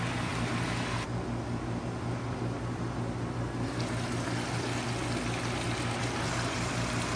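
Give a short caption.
Chicken and pineapple in a sweet soy sauce bubbling steadily at a simmer in a frying pan, over a steady low hum.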